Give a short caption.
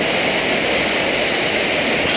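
Steady outdoor rushing noise, like wind or distant falling water.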